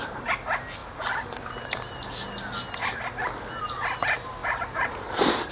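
Birds calling: many short high chirps, with thin held whistled notes about one and a half and three and a half seconds in and a few brief notes that fall in pitch.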